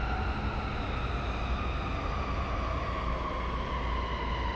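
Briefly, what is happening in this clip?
Electric commuter train heard from inside the carriage: a steady heavy rumble of running, with a motor whine that falls slowly in pitch.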